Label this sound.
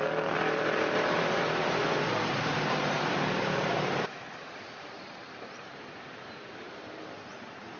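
traffic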